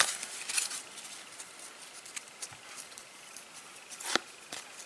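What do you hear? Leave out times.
A stack of trading cards being handled and shuffled through in the hands.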